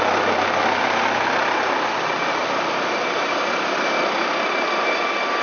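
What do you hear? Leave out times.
MD Helicopters MD Explorer NOTAR twin-turbine helicopter approaching and coming in to land.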